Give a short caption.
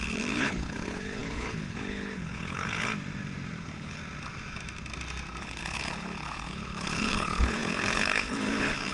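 Honda CRF250R dirt bike's single-cylinder four-stroke engine being ridden off-road, revving up and down over and over.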